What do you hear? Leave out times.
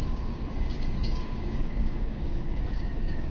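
Volvo B9TL double-decker bus running, heard from the upper deck: a heavy rumble from its 9.4-litre six-cylinder diesel with a faint drivetrain whine that shifts in pitch, over constant rattling and knocking of the body and fittings on a bumpy road.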